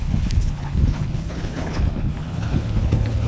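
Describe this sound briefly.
Wind rumbling on the microphone of a body-worn action camera, with irregular bumps, rubbing and knocks as a climber's body, clothing and hands move against tree bark while climbing down a trunk.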